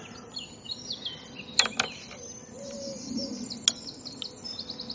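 Songbirds chirping and trilling in a dawn chorus, with a fast run of repeated notes near the end, and a few sharp clicks.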